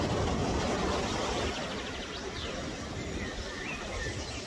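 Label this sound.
ocean surf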